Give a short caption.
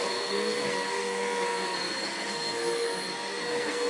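Bissell 6583 vacuum cleaner running steadily on carpet, its motor giving a constant whine over the rush of suction.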